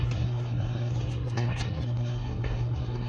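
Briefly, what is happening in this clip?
Soft, scattered rustles and clicks of hands handling a sushi roll in plastic wrap on a sushi mat, over a steady low hum.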